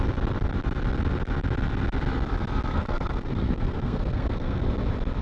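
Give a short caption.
A 150 cc underbone motorcycle running at speed under throttle, with heavy wind rush on the microphone.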